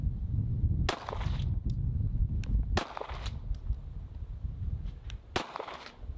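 Semi-automatic pistol being fired: three loud shots roughly two seconds apart, with fainter sharp cracks in between.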